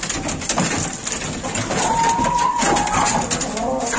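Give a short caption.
Birds cooing and calling in short repeated calls, with scattered knocks and scuffles from rabbits moving about on a wire-floored hutch.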